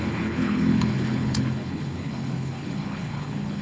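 A low motor-like hum that fades over a few seconds, with one sharp click about one and a half seconds in.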